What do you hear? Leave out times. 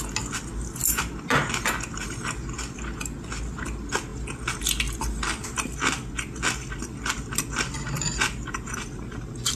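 A person chewing and crunching food close to the microphone, with sharp clicks of steel chopsticks and a spoon against a porcelain bowl.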